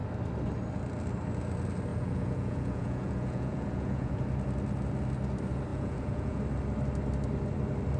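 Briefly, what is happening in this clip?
Detroit Diesel Series 60 inline-six diesel of a 2002 MCI D4000 transit coach idling steadily.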